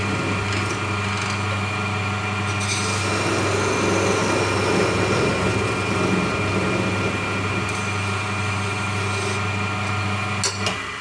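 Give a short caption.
A small lathe's motor starts with a steady hum, and a thin knife-style parting tool scrapes and hisses as it cuts into a spinning wooden spindle.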